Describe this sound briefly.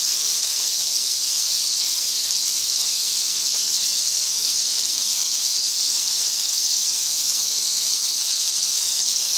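Steady, unbroken high-pitched hiss of an insect chorus, with no calls or knocks standing out.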